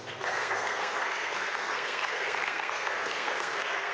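Congregation applauding: a dense, steady clapping that starts about half a second in.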